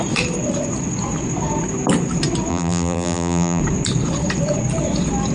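Close-up eating sounds: wet chewing and squelching as rice and chicken curry are mixed and eaten by hand, with a few sharp clicks, the loudest about two seconds in.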